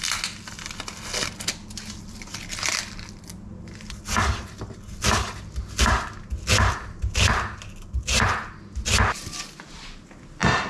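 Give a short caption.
Chef's knife cutting an onion on a bamboo cutting board.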